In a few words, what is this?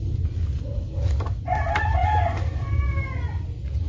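rooster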